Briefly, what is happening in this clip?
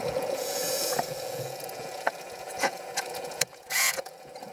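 Scuba diver breathing through a regulator underwater.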